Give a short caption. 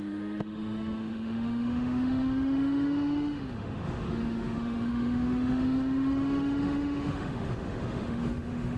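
Triumph Tiger 800 XCx's three-cylinder engine running at a low, steady speed.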